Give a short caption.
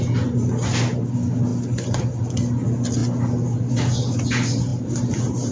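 Magic: The Gathering cards being handled and sorted: scattered short clicks and slides of card against card, over a steady low hum.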